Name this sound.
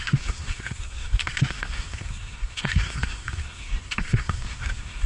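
ski poles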